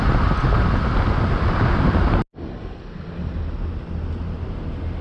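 Motor scooter riding through a road tunnel: loud, even engine and rushing wind noise on the microphone, cut off abruptly about two and a half seconds in. After that, a quieter steady wind rumble on the microphone.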